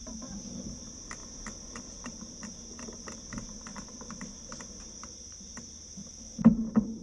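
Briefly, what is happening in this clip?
Steady high-pitched chirring of crickets.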